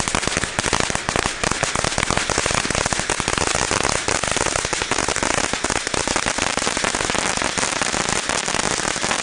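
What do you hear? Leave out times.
Ground firework fountain spraying sparks with dense, continuous crackling. The crackle holds strong for the first part.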